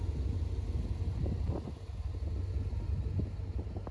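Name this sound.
car engine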